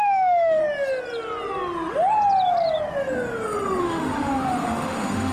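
Fire department ladder truck's siren: its pitch falls slowly, sweeps back up quickly about two seconds in, then falls slowly again, over street traffic noise.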